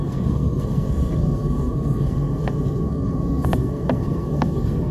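Cabin noise aboard a Bombardier Incentro tram on the move: a steady low rumble with a steady high-pitched hum over it, and a few short sharp clicks in the second half.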